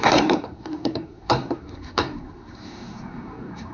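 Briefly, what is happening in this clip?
Hands opening a Kinder Surprise egg: the plastic toy capsule being handled and opened, and the thin plastic toy bag being crinkled and torn. The sound is irregular crackles and sharp clicks.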